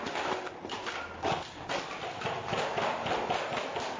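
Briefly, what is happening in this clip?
Airsoft rifles firing: a rapid, irregular series of sharp clicks and knocks.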